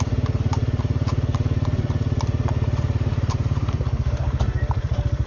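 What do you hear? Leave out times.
A small engine running steadily with a fast, even low pulse. Sharp, irregular clicks over it fit horses' hooves on the lane.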